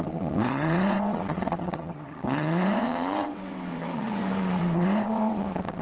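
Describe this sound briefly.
BMW 340i's turbocharged 3.0-litre straight-six revved repeatedly through a Fi Exhaust valved catback and catless downpipe: a run of quick rising blips.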